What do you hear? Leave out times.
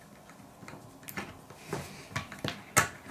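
Hard plastic K'nex rods and connectors clicking and tapping as they are snapped together and handled on a wooden tabletop.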